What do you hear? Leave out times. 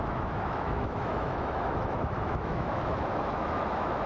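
Steady motorway traffic noise: tyre roar and diesel engines of articulated lorries and cars passing at speed, an unbroken rush with no single vehicle standing out.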